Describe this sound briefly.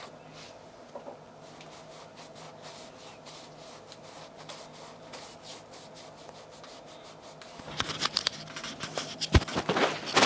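Cleaning pad rubbing over a suede-and-leather hiking shoe.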